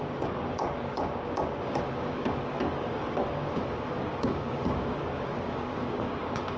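Brembo front brake caliper being tapped with a hand tool, about a dozen sharp taps at uneven intervals over five seconds, loudest a second or two in: knocking trapped air bubbles loose while the brakes are bled.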